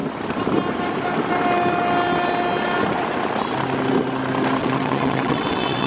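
River passenger launches sounding their horns over a steady, loud rumble of engines and water: a higher-pitched horn blast about a second in, then a long, deeper horn from about three and a half seconds in.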